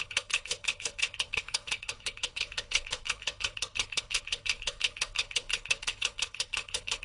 Timer Ticking
A ticking timer built into an electric oven. The ticking is quite fast and has quite a bit of a 'clunk' as it resonates through the panel of the cooker. Could be used as the countdown timer of a bomb.
Recorded using a pair of Lewitt LCT540S microphones into a Zoom F3.
This file will loop smoothly so if you need the sound to last longer, simply paste it after itself or loop it.
counter, 1-10